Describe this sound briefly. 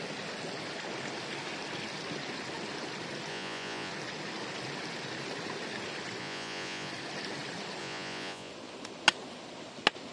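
Steady rush of flowing water.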